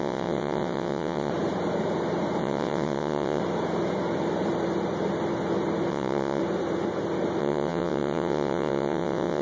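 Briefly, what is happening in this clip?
Light aircraft's engine and propeller running steadily in cruise flight, a constant hum with no change in pitch, heard from inside the cabin.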